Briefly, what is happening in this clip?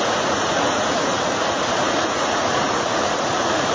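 Waterfall pouring over rock ledges into a pool: a steady, loud rush of falling water.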